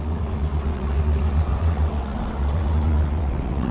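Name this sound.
truck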